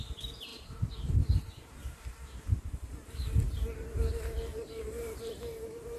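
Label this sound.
insect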